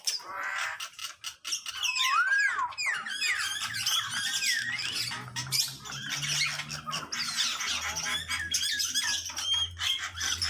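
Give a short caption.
A mixed aviary flock of parakeets, mynas and other cage birds squawking, whistling and chattering over one another.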